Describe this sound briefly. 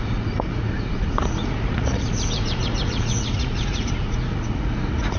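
Birds chirping over a steady low rumble of outdoor ambience.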